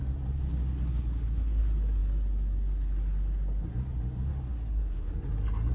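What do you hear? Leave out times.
A Tofaş car's engine and exhaust, heard from inside the cabin while driving. The engine revs up in pitch under acceleration several times and drops back between the pulls, as at gear changes.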